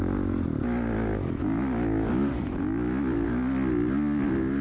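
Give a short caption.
Four-stroke Honda dirt bike engine running and revving while riding over sand, with wind noise on the microphone.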